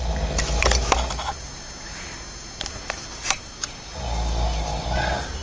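A sleeping man snoring loudly: two long, rough snores about four seconds apart, with a few sharp clicks in between.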